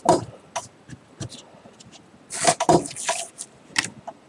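Trading cards being handled on a tabletop: a few soft taps and clicks as cards are set down and picked up. There is a short rustle and a sharper tap just under three seconds in.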